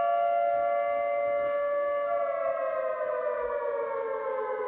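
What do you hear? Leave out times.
Civil-defence-style siren sounding an alert in long, repeating wails.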